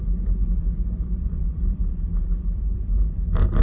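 Steady low rumble of a car driving, heard from inside the cabin, with a short burst of clattering knocks near the end.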